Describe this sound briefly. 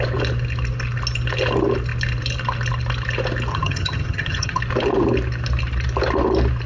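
Water dripping.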